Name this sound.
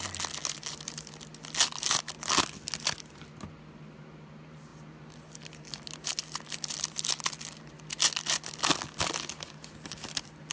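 foil wrapper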